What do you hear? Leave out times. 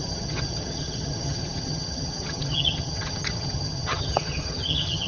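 Insects droning steadily at a high pitch.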